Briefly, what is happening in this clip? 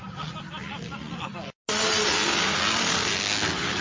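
Motocross dirt bike engines revving up and backing off across a run of short, abruptly cut clips, with people's voices over them.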